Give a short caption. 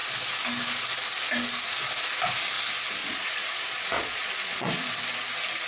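Potatoes, carrots and celery sizzling in broth in a cast-iron Dutch oven over charcoal, stirred with a spoon, with a few sharp knocks of utensils against the pot.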